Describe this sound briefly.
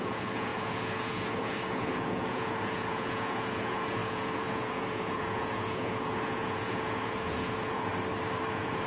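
Wall-mounted electric hand dryer blowing at full power.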